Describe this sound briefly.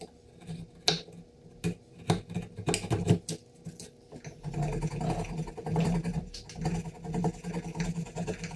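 Bench chisel cutting and paring the mortise in a quartersawn beech plane body.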